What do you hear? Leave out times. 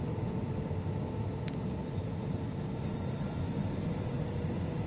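Jet airliner cabin noise during the landing approach.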